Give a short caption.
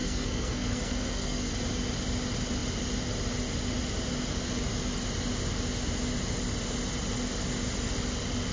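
Sydney Trains K set double-deck electric train at the platform, giving a steady hum with a constant low tone over an even rush of air noise.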